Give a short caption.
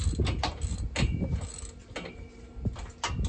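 Hand tools on a bolt in a utility vehicle's steel frame.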